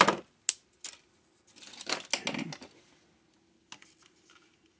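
Thin white plastic strips and sheets being handled on a wooden work board: several sharp clicks and taps in the first second, a scraping, sliding patch about two seconds in, then one more click near four seconds.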